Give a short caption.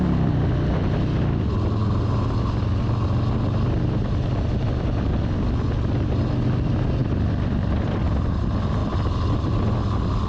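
Motorcycle engine running as the bike rides.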